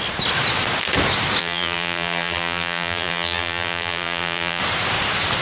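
Outdoor ambience with a steady hiss and faint bird chirps, and a few sharp clicks about half a second in, the loudest near a second and a half, as hands work at the vent of a nylon tent's rain fly.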